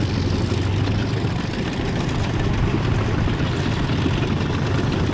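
Tank engine running as the tank drives, a steady low rumble that fades out just before the end.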